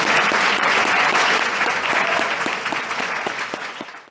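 Audience applauding, dense clapping that fades gradually and then cuts off abruptly a little past four seconds in.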